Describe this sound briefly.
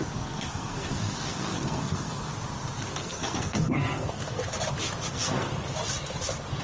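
A cloth rag wiping and scrubbing grease off the underside of a car's wheel well and suspension, in repeated scratchy rubbing strokes that come in clusters.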